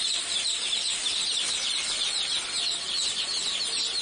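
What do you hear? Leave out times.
A large flock of joper chicks peeping continuously, many high-pitched, downward-sliding cheeps overlapping into a dense chorus.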